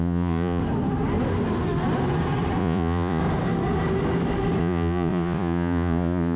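Motorcycle engines running, one engine's note rising and falling, then holding steady before it drops away near the end.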